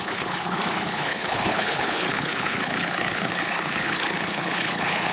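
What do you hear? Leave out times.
Bosch GSH 11 E electric demolition hammer chiselling into a reinforced concrete slab, its rapid hammering running continuously with a few brief pauses.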